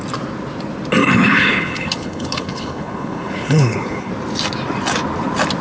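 A person biting into a breaded fried chicken tender, with a loud bite about a second in, then chewing with many short, sharp mouth clicks and smacks.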